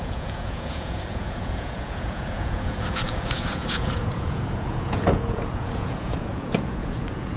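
Steady low outdoor rumble, with a few faint clicks around the middle and a single knock about four and a half seconds in.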